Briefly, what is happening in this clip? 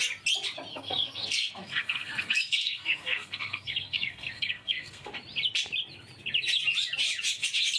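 Many small aviary birds chirping and chattering without pause, a dense tangle of rapid high chirps.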